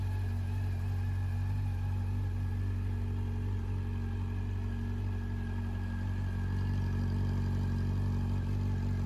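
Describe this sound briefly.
Honda CB400 Super Four VTEC Revo's inline-four engine idling steadily.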